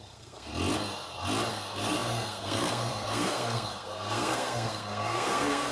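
Suzuki Gixxer SF's 155 cc single-cylinder, carburetted engine running through its stock exhaust. It is revved in a quick series of throttle blips starting about half a second in, each one rising and dropping back.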